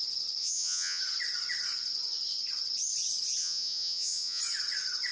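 Forest ambience: a steady high-pitched insect drone, with short falling bird chirps in small groups about half a second in and again near the end.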